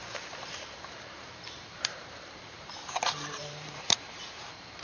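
A single .22 rifle shot at a squirrel near the end: a sharp crack with a fading echo through the trees. Before it the woods are quiet apart from a couple of faint clicks.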